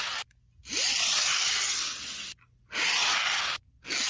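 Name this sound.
breath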